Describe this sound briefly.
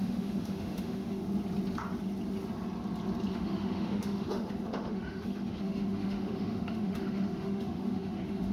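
Steady din of a commercial wok range with its gas burners running, water pouring from the range's tap into a wok, and a few clinks and scrapes of a ladle on a wok.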